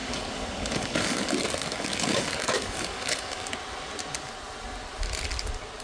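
Light rustling and scattered small clicks of a cloth pouch and a small metal object being handled in the hands.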